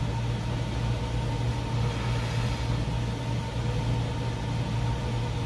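Steady low hum of a room air-conditioning unit running, with faint higher tones above it.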